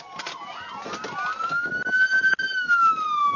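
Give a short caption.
Police car siren wailing.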